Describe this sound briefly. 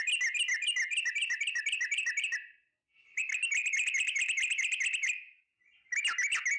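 Caged yellow-vented bulbul singing loudly.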